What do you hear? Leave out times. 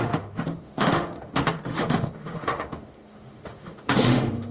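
Glass microwave turntable plate and its roller ring being set back into the microwave.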